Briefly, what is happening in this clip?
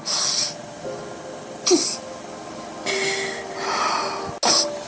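A woman crying.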